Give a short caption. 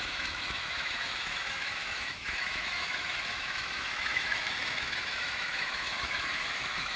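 Model train running on its track, heard from a camera riding aboard an open wagon: a steady rumble and whine of the wheels on the rails, with an occasional click.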